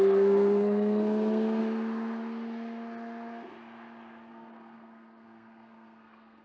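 Porsche 992 GT3 Touring's naturally aspirated 4.0-litre flat-six accelerating away, its engine note rising slowly in pitch and fading steadily into the distance until almost gone at the end.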